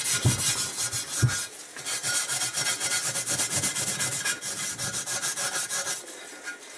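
A green Scotch-Brite abrasive pad scrubbed in quick back-and-forth strokes over a cast-aluminium motorcycle engine sump, a fast scratchy rubbing, several strokes a second, as the surface is keyed for paint. Two dull knocks come in the first second and a half, and the scrubbing eases off near the end.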